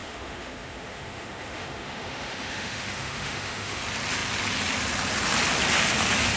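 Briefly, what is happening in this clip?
An SUV passing on a wet, slushy street.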